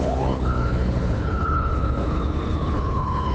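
A siren wail rises quickly to a high pitch about half a second in, then slowly falls. Under it is the steady low rumble of wind and the motorcycle running in traffic.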